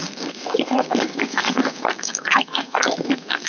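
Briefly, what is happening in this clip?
Close-miked eating of an egg tart: bites and chewing, with the flaky pastry crust crunching and crackling in quick, sharp clicks throughout.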